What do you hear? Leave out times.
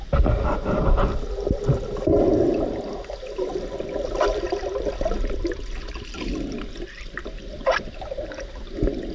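Underwater gurgling and swishing picked up through a camera's waterproof housing on a swimming spearfisher, with scattered knocks against the housing.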